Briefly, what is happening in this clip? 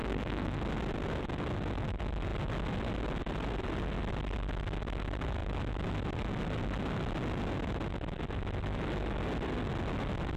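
FPV racing quadcopter's motors and propellers running loudly and steadily in flight, with one short dip in level late on.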